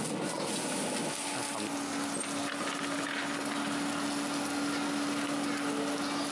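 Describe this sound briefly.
Bean sprouts, egg and carrot sizzling in a wok over a gas flame, stirred and tossed with a metal ladle that clicks and scrapes against the wok.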